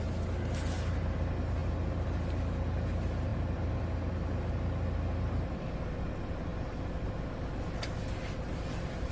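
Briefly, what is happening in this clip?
Steady engine and road noise heard from inside a moving vehicle.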